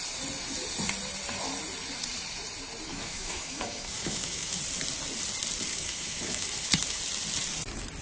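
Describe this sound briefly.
Chopped lamb liver and offal with onions sizzling as they fry on a hot iron sac, stirred with a wooden spatula.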